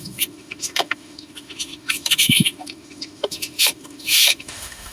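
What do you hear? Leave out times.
Scattered light scrapes, clicks and taps.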